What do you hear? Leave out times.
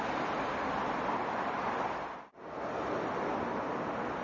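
Steady roar of dense highway traffic, trucks and cars passing at speed on a multi-lane toll road.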